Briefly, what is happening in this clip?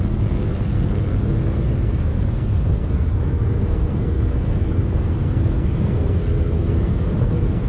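Suzuki motorcycle engine pulling hard at high speed in sixth gear, its pitch climbing slowly, under heavy wind rush.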